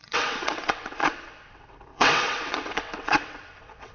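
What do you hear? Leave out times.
Bug-A-Salt spring-loaded salt gun being handled after reassembly.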